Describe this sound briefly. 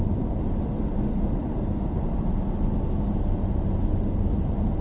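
A car driving at steady speed, heard from inside the cabin: an even low rumble of road and engine noise.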